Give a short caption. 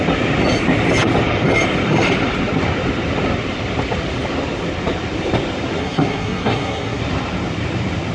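Passenger train running, heard from an open coach window: a loud low rumble of wheels on rail with clickety-clack.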